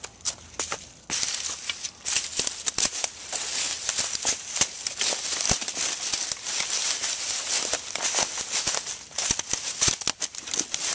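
Irregular crunching and crackling of footsteps through dry leaf litter and brush, over a steady high hiss.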